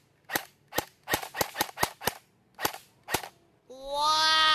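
Airsoft rifle firing single shots on semi-auto, about ten sharp snaps at an uneven pace. About four seconds in a drawn-out pitched sound follows and falls in pitch at its end.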